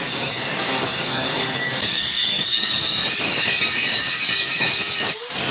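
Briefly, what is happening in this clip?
Power grinder cutting into a steel machete blade.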